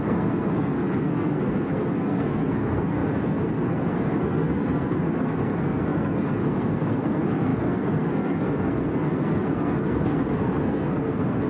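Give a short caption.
Steady cabin noise inside an Airbus A320-200 in flight: the even, low rush of its engines and the airflow past the fuselage, with no change in level.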